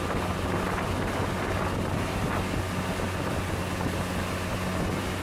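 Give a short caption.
Long-tail boat's engine running steadily under way, with water rushing past the hull and wind on the microphone.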